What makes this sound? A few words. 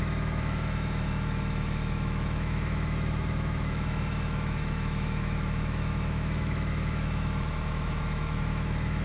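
car engine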